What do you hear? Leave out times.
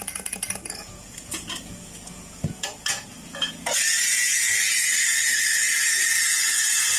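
Drink-making clatter: cups and utensils knocking.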